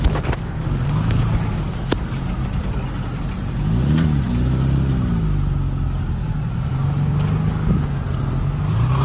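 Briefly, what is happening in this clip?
Toyota FJ Cruiser's V6 engine pulling at low revs through tall grass, its pitch rising and falling several times as the throttle is worked, over a steady rushing noise.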